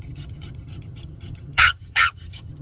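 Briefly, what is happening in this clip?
A dog barking and yapping in short sharp calls, two to five at a time, again and again.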